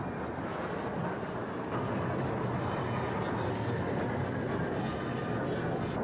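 Jet aircraft flying over in formation: the steady rush of their engines, growing a little louder about two seconds in.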